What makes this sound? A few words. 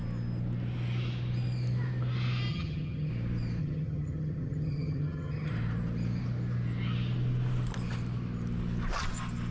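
boat motor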